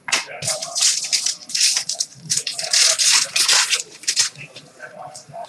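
Trading cards being handled and shuffled by hand: a run of quick, irregular papery rustles and slides, with one sharp tap about three and a half seconds in.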